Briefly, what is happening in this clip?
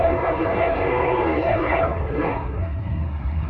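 A CSX diesel freight train's horn sounds two long blasts.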